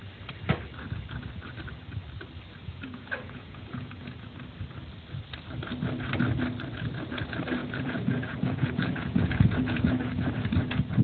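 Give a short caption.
Patch stitcher rolled back and forth over a rubber tube-repair patch on a tractor inner tube, pressing it down to bond.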